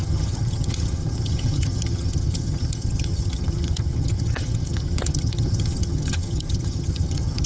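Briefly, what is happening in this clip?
Fire crackling in a smoking metal drum: scattered sharp pops and clicks over a steady low rumble.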